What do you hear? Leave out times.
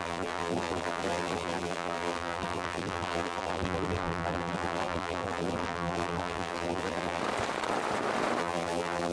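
Heavy thunderstorm rain pouring down and pattering on concrete pavement.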